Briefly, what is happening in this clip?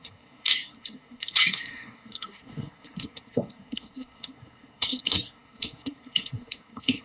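Small metal clicks, ticks and scrapes of a screwdriver and fingers working the screws and internal parts of a laptop hard drive, in irregular clusters.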